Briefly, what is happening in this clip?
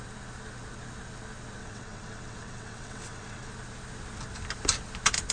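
Steady low mechanical hum, like a fan or motor running.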